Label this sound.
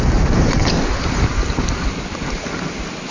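wind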